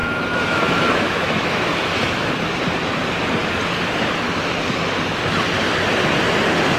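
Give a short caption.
Sea waves breaking and washing up a sandy beach, a steady hiss that swells and ebbs with each wave.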